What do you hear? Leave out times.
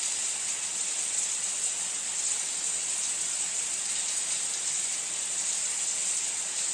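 Steady rain, a dense, even hiss with faint ticks of individual drops, unchanging throughout.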